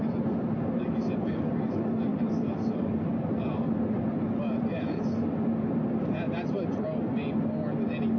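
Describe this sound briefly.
Steady engine and road drone heard from inside the cabin of a moving car, with a man talking over it.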